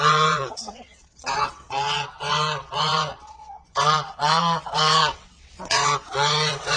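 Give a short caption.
Domestic goose honking repeatedly, about a dozen short honks in quick runs of three or four.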